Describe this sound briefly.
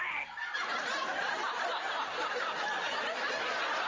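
Studio audience laughing.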